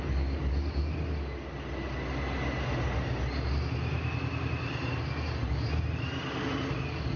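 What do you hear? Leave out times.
Supercharged 5.0 V8 of a 2019 Mustang GT fitted with a Vortech V3 blower, running as the car drives off gently to log data on a fresh tune.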